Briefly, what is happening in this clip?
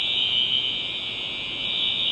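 Building fire alarm sounding a steady, shrill, unbroken tone.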